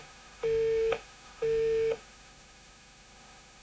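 Telephone busy tone after the call ends: three steady beeps, each about half a second long, repeating once a second, the last stopping about two seconds in.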